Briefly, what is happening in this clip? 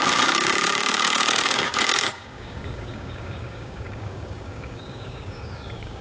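Cordless drill driving three-inch exterior deck screws through a wooden cleat hanger into a tree trunk. It runs in several bursts.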